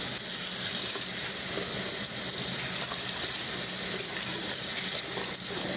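Tap water running steadily from a faucet, the stream splashing onto a fabric bag held under it and into a sink basin. A faint low steady hum runs underneath.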